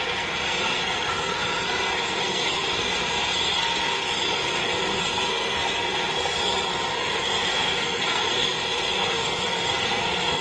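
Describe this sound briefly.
Jet engines of a Boeing 737 running at steady low power while it taxis and lines up on the runway: a steady whine over a rushing hiss, without spooling up.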